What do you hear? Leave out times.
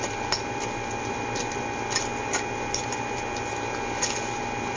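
Steady hiss and a thin, constant electrical whine on a store security camera's audio, with about ten scattered small clicks and taps.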